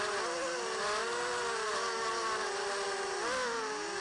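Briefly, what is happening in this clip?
Electric motors and propellers of a ZMR 250 racing quadcopter heard from its on-board camera.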